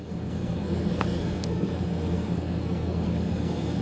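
Steady whooshing fan noise of a wall-mounted air-conditioning unit running, with two faint clicks a little over a second in.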